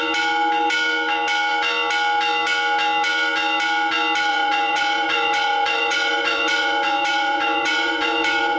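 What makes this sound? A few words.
church bell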